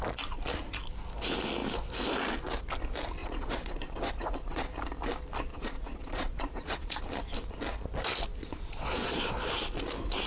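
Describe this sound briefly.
Close-miked eating: a fried dumpling bitten and chewed with crunching and many small wet mouth clicks, with a few louder, longer stretches of crunching spread through.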